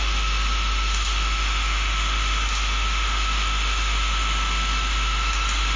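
Computer mouse clicked three times in quick double clicks, sharp and light, over a steady hiss with a faint high whine.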